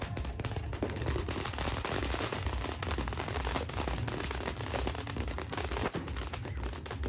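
Ground fountain fireworks (a star fountain and a crackling Flame of Recca fountain) spraying sparks with a continuous hiss and dense crackling. It is busiest and brightest in the middle.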